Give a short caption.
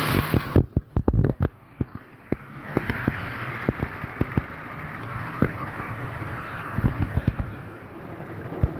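Model train, a Class 47 diesel locomotive model pulling eight Mk3 coaches, running around the layout track: a steady rumble of wheels on rails with scattered clicks over the rail joints.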